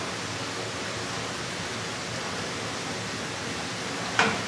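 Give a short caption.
Steady hiss of scallops and greens sizzling on a hot flat-top teppanyaki griddle.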